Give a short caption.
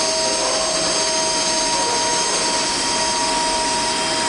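Demetdent JD-T5 five-axis dental milling machine running: a steady whir and hiss with a steady whine on top.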